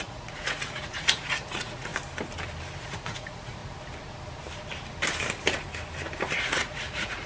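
Paper banknotes being handled and slid into a cash envelope in a binder: soft rustling and flicking with scattered small clicks, and two brief louder rustles past the middle.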